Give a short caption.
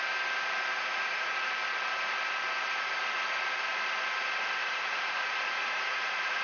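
Acra-Turn geared-head engine lathe running at a steady spindle speed, its headstock and 5 HP three-phase motor giving a steady whine with several held tones over a mechanical hum.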